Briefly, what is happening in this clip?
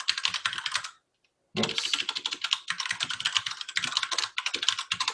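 Fast typing on a computer keyboard: rapid runs of keystrokes in bursts.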